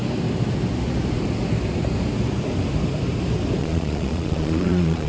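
Steady rushing of a waterfall: a dense, even noise heavy in the low end, with no breaks.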